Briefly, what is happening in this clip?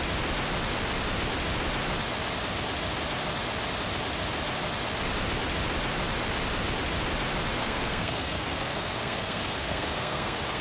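Pink noise test signal, the unprocessed original recording before it is convolved with a loudspeaker's anechoic impulse response: a steady, even hiss across the whole range.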